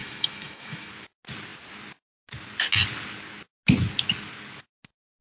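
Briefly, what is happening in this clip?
Computer keyboard keys clicking during typing, in short clusters of taps separated by abrupt silences.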